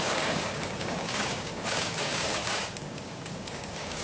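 A 1906 wooden streetcar under way, heard from inside the car: its steel wheels run on the rails in a steady rushing rumble, with rattles from the car body.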